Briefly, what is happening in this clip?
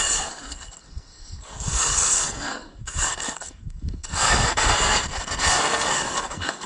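Snow being scooped and scraped up into a metal cooking pot: a series of crunching scrapes in about four long strokes, with short pauses between them, gathering snow to melt for water.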